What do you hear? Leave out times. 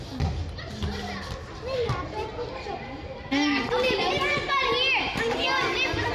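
Young children playing and calling out, their high voices overlapping with some adult talk.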